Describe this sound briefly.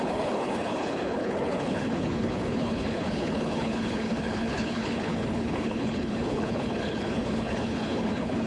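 CSX freight train of covered hopper cars rolling past close by: a steady, loud rolling noise of steel wheels on the rails, with a steady low hum under it.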